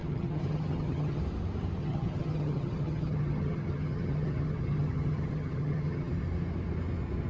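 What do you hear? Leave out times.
Steady low rumble of a car driving at highway speed, heard from inside the cabin: tyre, road and engine noise.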